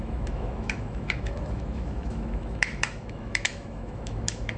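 Sharp plastic clicks and knocks as a Xiaomi handheld air pump's casing and internal parts are handled and worked apart by hand, about ten irregular clicks with the loudest a little past the middle.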